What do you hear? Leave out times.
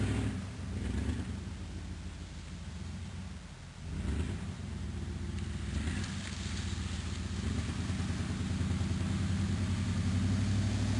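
The 1993 Chevrolet K1500 Silverado's 305 cubic-inch V8 running as the pickup drives toward the listener, getting steadily louder as it approaches.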